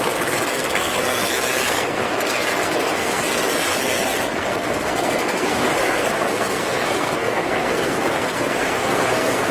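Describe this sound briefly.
Motorcycle engines running steadily at highway speed, mixed with a constant rush of wind over the microphone.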